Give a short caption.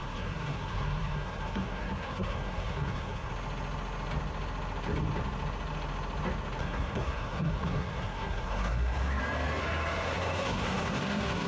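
Dennis side-loader garbage truck at work: the diesel engine runs steadily.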